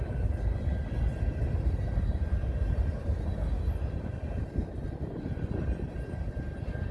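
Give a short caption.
Freight train of covered grain hopper cars rolling past at close range.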